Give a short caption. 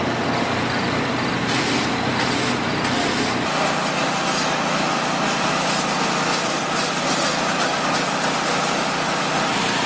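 Steady engine and machinery noise, its character changing abruptly several times.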